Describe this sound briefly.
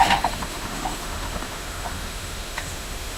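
Cattle shuffling and stepping about in a holding pen.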